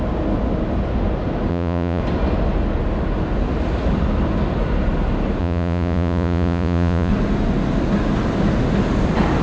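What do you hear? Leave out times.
New York City subway train running, a steady low noise with a faint hum.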